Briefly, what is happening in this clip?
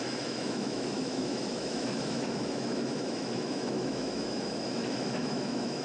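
Large extrusion blow-moulding machine for plastic drums running: a loud, steady machine din with a constant high whine, and a few light knocks and clatters now and then.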